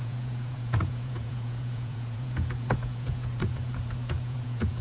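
Computer keyboard keystrokes, a handful of separate key presses spaced out over several seconds as a short password is typed, over a steady low hum.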